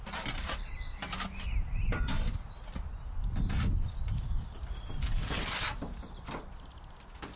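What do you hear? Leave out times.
Water poured from a watering can into a plastic bottle sunk in a potato tub.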